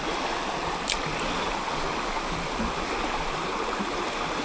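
Shallow creek running over a stony riffle: a steady rush and burble of water, with one short sharp click about a second in.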